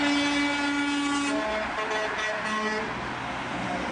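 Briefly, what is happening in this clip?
Convoy of trucks and other vehicles passing on a highway, a steady rush of engine and tyre noise, with horns honking again and again, some held long.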